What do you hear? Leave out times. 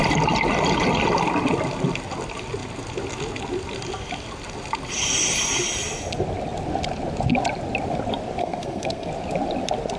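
Scuba regulator breathing heard underwater.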